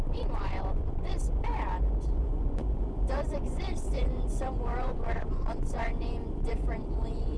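Steady low rumble of a car driving, heard inside the cabin, under continuous talking.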